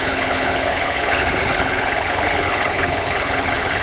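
Clark forklift's engine running steadily at low speed as the truck creeps forward.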